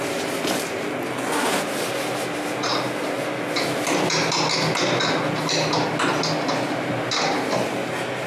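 Irregular sharp knocks and clicks over a steady low machine hum. The knocks come singly at first, then in a quick run of about ten over two seconds past the middle, and once more near the end.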